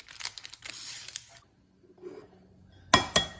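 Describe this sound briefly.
A Global chef's knife cutting down through a baked blueberry almond cake's crisp crust, crackling and rustling the parchment paper underneath, with a few soft thuds.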